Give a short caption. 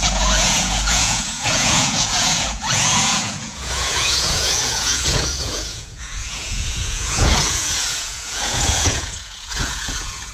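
Radio-controlled monster truck driving and jumping: its motor whines up and down with the throttle, the tyres scrub over grass and concrete, and a few sharp knocks come from landings and hits.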